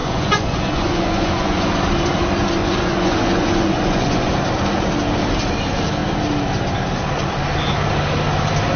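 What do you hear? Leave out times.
Hino AK8 bus's diesel engine running under way, heard from inside the cab, its pitch rising and falling.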